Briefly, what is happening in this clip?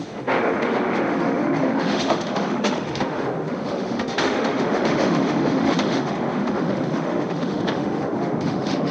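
Thunderstorm noise.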